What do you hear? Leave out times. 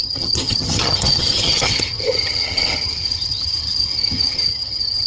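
Meadow insects trilling in one continuous high, pulsing chorus. A few sharp clicks cut across it.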